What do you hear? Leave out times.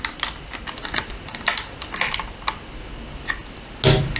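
Handling clicks and taps of a KJW MK1 airsoft pistol being fitted into its 3D-printed stock, irregular and many.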